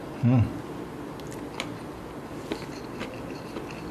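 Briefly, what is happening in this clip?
Close-up mouth sounds of a person chewing a mouthful of curried rice: soft wet clicks and smacks scattered throughout.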